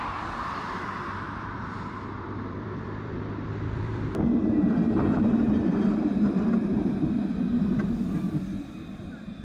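A modern low-floor tram passing close by, its rumble loudest for about four seconds before fading away. Before it, after a cut, a steady hum and rumble of rail-yard ambience.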